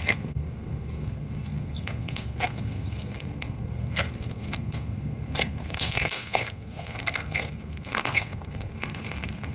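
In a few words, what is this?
slime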